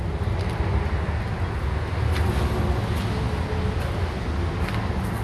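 Steady low outdoor rumble, like distant road traffic, with a few faint ticks in the second half.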